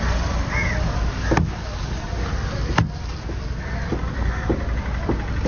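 Curved cleaver chopping fish into chunks on a wooden board: two sharp chops a little over a second apart, then several lighter knocks, over a steady low rumble of traffic.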